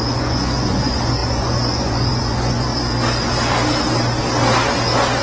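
Steady low hum under a continuous high-pitched whine, with two soft swells of noise near the end.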